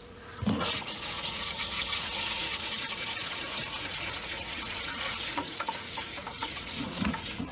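Tap water running steadily into a plastic pet-fountain bowl in a stainless steel sink, filling it with soapy water. A knock comes about a second in and a louder one near the end.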